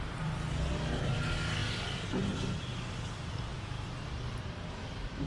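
Street traffic: a vehicle passes close by, its noise swelling and fading over a steady low traffic rumble, with one sharp knock about two and a half seconds in.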